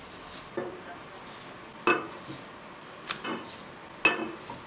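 Wooden spatula clinking and knocking against a glass plate as cooked flatbreads are slid onto a stack, with two sharp, louder clinks about two and four seconds in and a few lighter knocks between.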